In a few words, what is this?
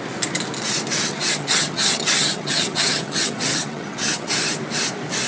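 spray can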